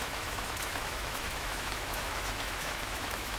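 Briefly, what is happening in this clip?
Steady rain falling, with scattered sharp drop ticks and a low steady rumble underneath.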